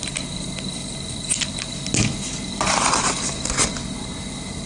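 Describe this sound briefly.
Handling noise as a small plastic bottle and a cardboard box are picked up and turned over in the hands: scattered clicks, taps and rustles.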